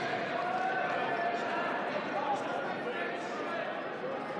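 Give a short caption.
Dodgeballs bouncing and smacking in a gym, many short impacts, over a constant din of players and spectators shouting, echoing in a large hall.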